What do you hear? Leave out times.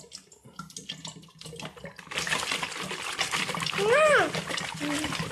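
Water sloshing and gurgling inside joined two-litre plastic bottles as it is swirled into a vortex and drains through the neck.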